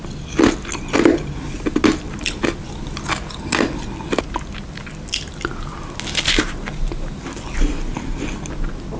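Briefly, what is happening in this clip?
Close-up biting and chewing of powdery ice: many sharp crunches.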